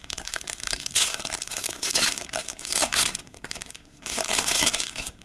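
Foil wrapper of a Panini Playbook football card pack being torn open and crumpled by hand: irregular crinkling and tearing in bursts, the densest stretch a little past halfway, dying away near the end.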